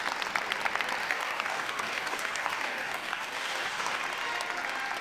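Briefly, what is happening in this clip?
Audience applauding.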